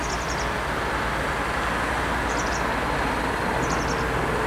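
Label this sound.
train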